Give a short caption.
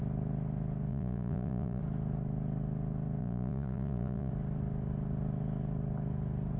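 Yamaha MT-07 parallel-twin engine running at steady revs on the move.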